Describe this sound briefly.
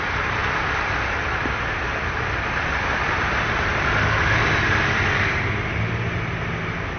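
Motorcycle engines running in a group, with a steady low rumble.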